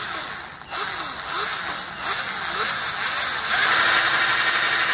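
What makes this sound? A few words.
power drill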